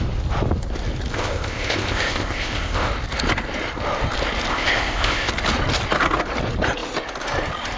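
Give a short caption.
Electric mountain bike ridden over a bumpy trail: a constant low tyre rumble with many small knocks and rattles from the bike.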